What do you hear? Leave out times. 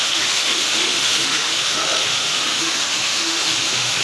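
Marinated quail pieces deep-frying in hot oil in a kadai: a steady sizzle with small scattered crackles.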